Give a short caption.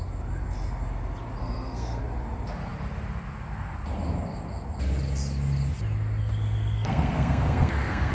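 Outdoor ambience: a low rumble with a thin, steady high chirring of insects, changing abruptly several times in level and character.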